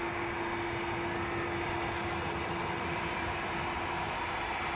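Twin General Electric CF6 turbofan engines of a Boeing 767-300ER at climb power just after takeoff: a steady jet roar with a steady high whine.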